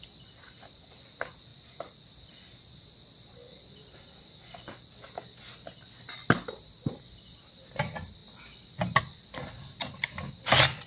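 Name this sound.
hand tool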